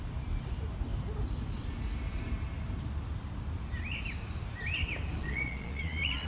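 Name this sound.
bird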